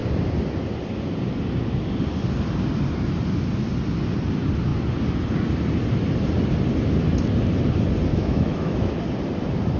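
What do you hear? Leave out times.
Wind buffeting the phone's microphone in a steady low rumble, with the wash of ocean surf under it.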